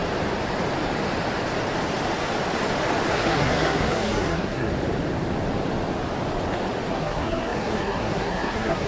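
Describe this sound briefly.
Ocean surf breaking on a sandy beach.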